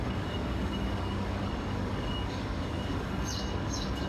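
Outdoor street ambience: a steady low rumble of traffic and wind on a phone microphone, with a faint steady high tone and a few short high chirps near the end.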